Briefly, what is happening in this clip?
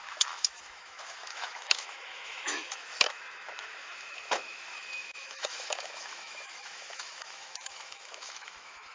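Footsteps on dirt and gravel with irregular clicks and knocks of a body-worn camera and duty gear as the wearer walks.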